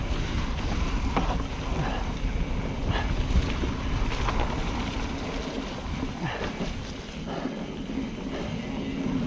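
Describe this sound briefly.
Trek Fuel EX 9.8 full-suspension mountain bike being ridden down a rough trail, with frequent clicks and knocks from the bike rattling over the ground and steady tyre noise. Wind buffets the action-camera microphone.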